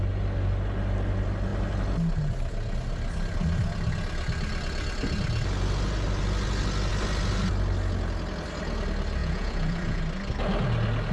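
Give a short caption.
4WD vehicle's engine running at low speed on a rough off-road track, a steady low drone with a rushing noise of the ride over it. The sound changes abruptly several times where clips are cut together.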